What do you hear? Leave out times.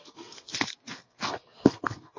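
A knife cutting and prising at a double-walled cardboard box.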